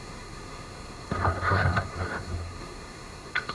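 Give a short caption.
18650 lithium-ion cells being handled and pushed into a plastic four-cell battery holder against its spring contacts.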